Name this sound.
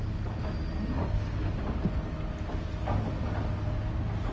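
excavator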